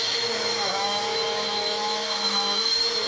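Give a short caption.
Corded upright vacuum cleaner running steadily with a high whine.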